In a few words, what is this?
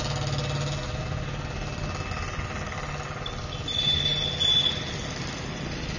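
traffic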